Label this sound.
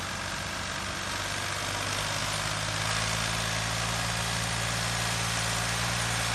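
engine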